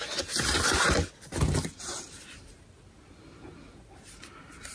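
Rustling as a cardboard eyeshadow palette is handled and lifted out of its box, with a soft knock about one and a half seconds in.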